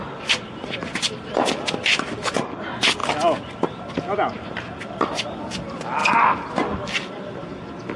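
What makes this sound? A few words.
tennis ball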